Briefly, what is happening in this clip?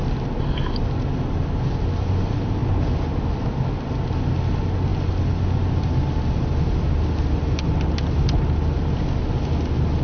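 Steady low rumble of a car driving on a rain-soaked road, heard from inside the cabin.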